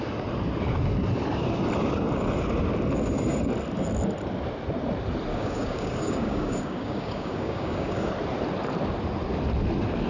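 Wind buffeting the microphone over waves washing against shoreline rocks, a steady noisy wash.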